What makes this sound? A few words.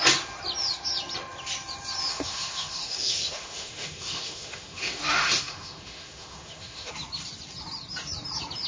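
bird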